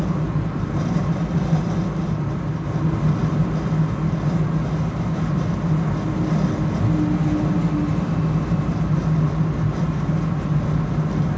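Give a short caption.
Inside the cabin of a Subaru Forester with a 2.0-litre flat-four engine cruising at about 100–110 km/h.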